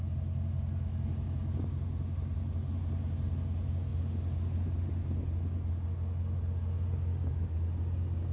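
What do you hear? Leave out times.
1955 Chevrolet 210's engine idling with a steady low rumble that holds even throughout.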